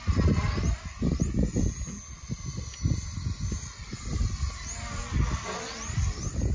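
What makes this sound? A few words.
drone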